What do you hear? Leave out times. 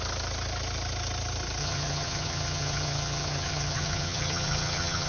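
Hyundai Santa Fe's CRDi diesel engine idling steadily, heard up close in the open engine bay with the oil filler cap off.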